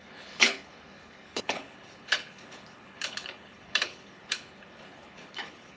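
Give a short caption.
Hammer tapping a punch against the drum brake hardware on a 60 series Land Cruiser rear axle to knock out small R clips.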